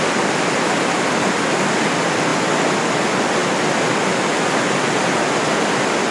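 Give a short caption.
River water rushing steadily among boulders: an even hiss that neither rises nor falls.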